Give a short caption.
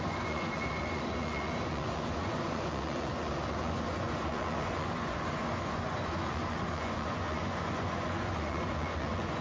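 Interior of an AZUR metro car (MPM-10) running: a steady rumble and hiss from the moving train.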